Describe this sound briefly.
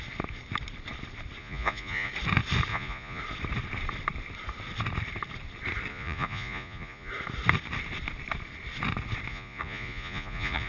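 Giant Trance full-suspension mountain bike rolling fast down a dirt forest trail: a steady rush of tyre and air noise, broken by frequent small rattles and knocks as the bike goes over bumps, roots and stones.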